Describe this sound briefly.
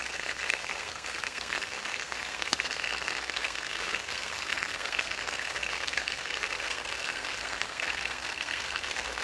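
Steady rain falling onto wet asphalt with a thin film of standing water, an even hiss of countless drops. A single sharp tick stands out late on.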